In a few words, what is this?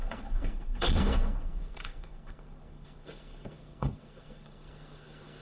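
door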